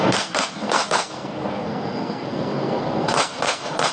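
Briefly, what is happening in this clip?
Handgun fire on a practical shooting range.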